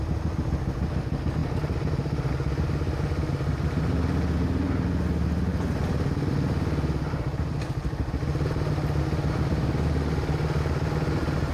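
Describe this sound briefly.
Motorcycle engine running at low road speed, a steady low drone whose pitch rises and falls gently as the rider cruises and eases the throttle.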